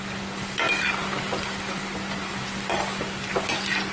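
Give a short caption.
Peanut pakodas deep-frying in hot oil in a steel kadai, sizzling steadily.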